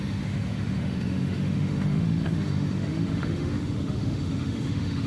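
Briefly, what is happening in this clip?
A group of motorcycles riding past, engines running loud and steady.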